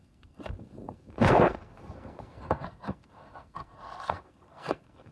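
Handling noise as the tape and recording device are moved about: light clicks and scrapes, with one loud scuff a little over a second in and a few shorter rustles after it.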